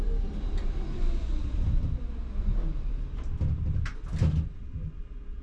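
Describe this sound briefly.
ČKD Tatra T6A5 tram slowing down, its electric drive whine falling steadily in pitch over the rumble of the wheels.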